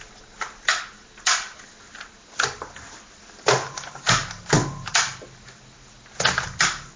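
Irregular sharp clicks and knocks, about a dozen spread over several seconds with a louder cluster in the middle and a heavier knock near the end, as a bearded collie puppy moves about on a wooden floor.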